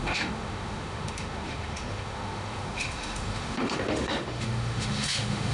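A steel wrench clinking and clanking against the metal workings of a Rockwell table saw being taken apart: a single clink early, then a quick run of sharp metallic clanks about four seconds in and one more a second later.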